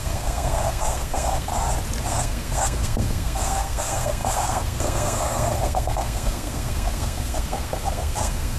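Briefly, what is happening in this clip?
Graphite pencil shading on drawing paper: faint scratching strokes that come in stretches, with a few light ticks.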